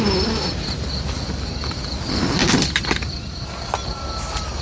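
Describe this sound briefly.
Night insects trilling in a steady high chorus.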